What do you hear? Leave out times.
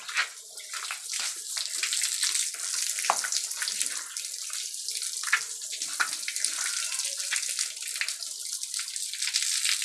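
Water spraying from a garden hose onto a calf's wet hide and splashing onto the wet floor: a steady hiss with many small splashes and drips.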